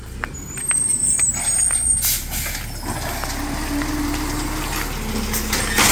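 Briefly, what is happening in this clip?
Natural-gas automated side-loader garbage truck working a pickup: its engine runs under load while the hydraulic arm lifts and empties a trash cart, with a wavering hydraulic whine and several sharp knocks as the cart is dumped.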